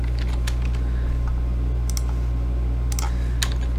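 Computer keyboard keys clicking as someone types, a handful of scattered keystrokes over a steady low hum.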